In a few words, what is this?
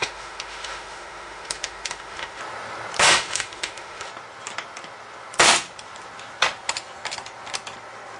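pneumatic stapler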